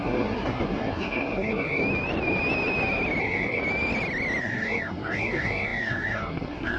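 Steady road and wind noise of a vehicle travelling on a highway. From about a second in, a single high, wavering, whistle-like tone rises and falls over it.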